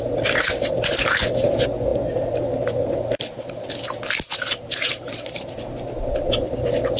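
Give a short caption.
Glossy slime being pressed and pulled out of the cells of a clear plastic palette, giving groups of sticky crackling and popping clicks.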